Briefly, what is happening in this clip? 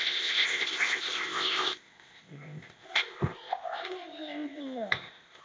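A trowel stirring wet slush of snow and water in a plastic pail.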